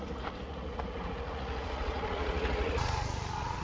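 Motor scooter's small engine running as it rides past close by, getting louder to a peak about three seconds in, then fading as it moves away.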